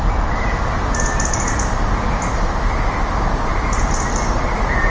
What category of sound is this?
Soundscapes > Nature